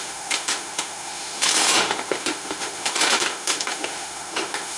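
Irregular small clicks and crackles from a chapati puffing up on a dry, very hot cast-iron skillet, with one louder brief rush of noise about two seconds in.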